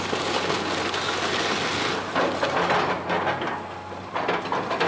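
Wood-frame building being torn apart by an excavator: timber cracking and splintering as debris crashes down. The noise is continuous for about two seconds, then comes in separate crunches with a short lull near the end.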